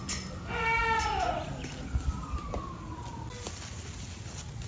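Goat kid bleating once, about a second in, a single wavering call. A faint long tone slowly rises and falls behind it.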